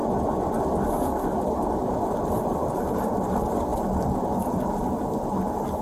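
Steady low rumble of a car heard from inside its cabin: engine and road noise without clear changes.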